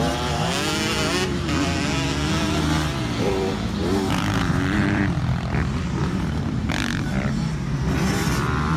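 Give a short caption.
Several motocross dirt bikes running on a track, their engines revving up and down as the riders accelerate and back off, with overlapping engine notes from more than one bike.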